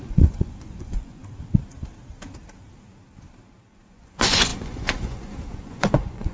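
A few faint, scattered clicks from a computer mouse and keyboard, with a short rustle about four seconds in.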